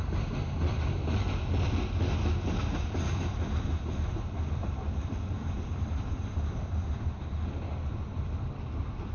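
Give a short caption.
Freight train cars rolling past, their steel wheels running on the rails in a loud, steady noise.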